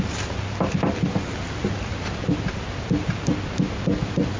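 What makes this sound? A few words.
machine gears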